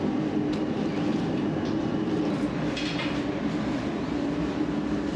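Bakery machinery running with a steady mechanical drone: an even low hum under a constant rushing noise, with no pauses.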